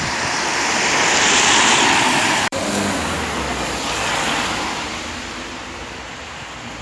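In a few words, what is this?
fountain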